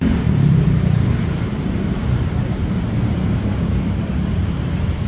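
Street traffic: a steady rumble of cars and motor scooters passing, starting abruptly just after the beginning.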